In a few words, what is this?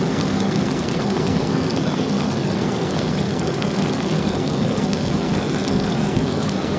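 simmering food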